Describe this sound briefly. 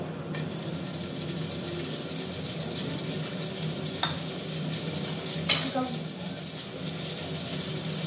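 Diced turkey frying in hot oil in a frying pan.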